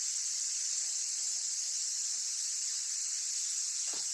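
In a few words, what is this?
mixer grinder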